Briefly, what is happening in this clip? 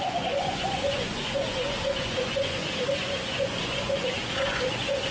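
Outdoor animal ambience.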